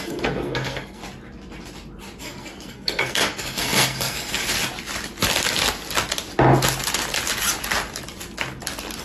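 Small candy wrappers crinkling and tearing as they are unwrapped by hand, in irregular rustling bursts, with one sharper thump about two-thirds of the way through.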